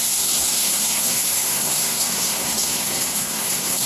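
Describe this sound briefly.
Shower body-spray jets running, water spraying onto the tiled shower wall in a steady hiss.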